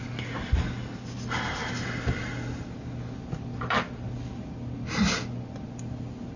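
Light handling noises of an iPad mini being picked up and turned in the hands: a few soft knocks and rubs, over a steady low hum.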